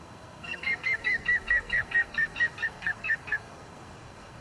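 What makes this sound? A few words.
bird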